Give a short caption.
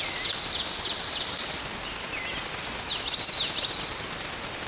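Songbirds singing in short, repeated chirping phrases over a steady hiss.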